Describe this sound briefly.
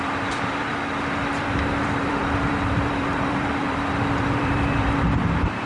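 Steady outdoor background noise: a constant low mechanical hum, with uneven gusts of wind rumbling on the microphone.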